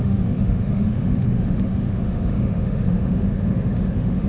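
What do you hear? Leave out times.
Steady low rumble of background machinery, even and unchanging.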